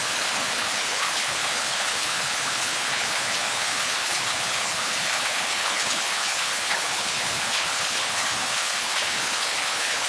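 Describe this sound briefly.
A heavy hailstorm with hail and rain pelting down steadily. It makes a dense, even hiss with scattered sharper ticks of hailstones striking.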